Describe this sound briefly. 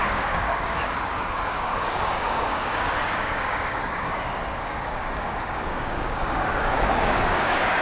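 Steady rushing road and traffic noise of a bicycle ride along a city road, picked up by a clip-on microphone.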